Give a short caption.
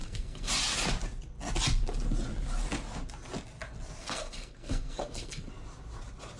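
Cardboard shipping case being handled: its flaps pulled open and scraped, hands knocking against the card boxes inside.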